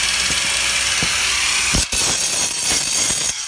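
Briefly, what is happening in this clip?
Corded angle grinder cutting V-grooves into a granite stone.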